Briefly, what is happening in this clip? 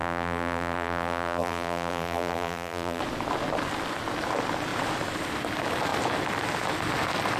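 A Ford Ranger pickup approaches on a gravel road, its tyres crunching on the gravel and growing louder as it nears.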